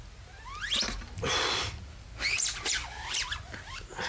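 A few short, sharp squeaks, each rising quickly in pitch, with a brief breathy hiss between the first and the second.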